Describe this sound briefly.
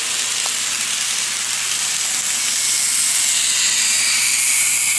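N-gauge model trains running on track: a steady hissing rattle of wheels on rail with a faint low motor hum.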